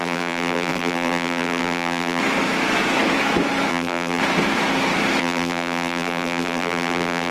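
Badger B-2060-S shredder running steadily while grinding asphalt: a constant machine drone with a steady hum under a dense grinding noise.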